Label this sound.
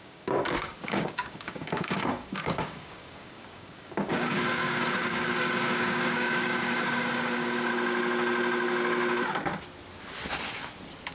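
food processor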